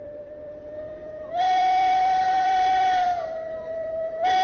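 Steam locomotive whistle sounding. A steady tone swells into a long, louder, slightly higher blast about one and a half seconds in, lasting about two seconds. It then drops back to the softer tone and gives a second short loud blast near the end.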